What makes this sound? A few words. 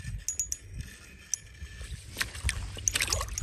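water splashing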